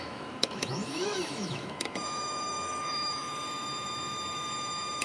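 CNC 3018 stepper motor jogged from the offline GRBL controller: a few sharp clicks, a whine that rises and falls over about a second, then a steady high whine for about four seconds that stops near the end.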